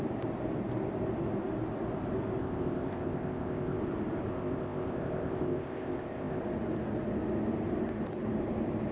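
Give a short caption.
A motor running with a steady, loud drone that does not change.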